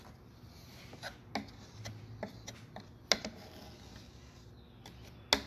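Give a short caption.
Metal putty knife scraping and tapping on a wooden window sash while pressing glazing putty into the meeting-rail groove: irregular sharp clicks.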